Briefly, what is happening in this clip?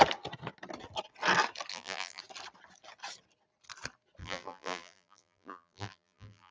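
Plastic shrink-wrap crinkling and the cardboard of a Panini Select football card box tearing and scraping as it is unwrapped and opened, in many small irregular crackles and clicks.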